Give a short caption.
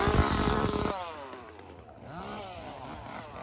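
Two-stroke petrol chainsaw revving close by in repeated surges, the pitch sweeping up and down.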